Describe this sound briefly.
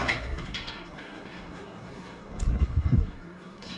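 Scattered clicks, knocks and scrapes of network equipment being handled and slid into a metal server rack.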